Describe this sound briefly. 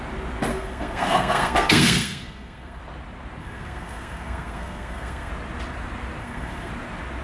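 Spanish 1892 regulation revolver firing .32-20 Winchester cartridges: about five sharp single shots, each with a short echo.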